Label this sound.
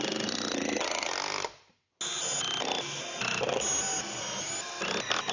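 power tool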